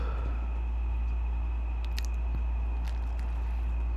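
Close-miked chewing on a mouthful of burger: soft, wet mouth sounds with a few faint small clicks, over a steady low hum.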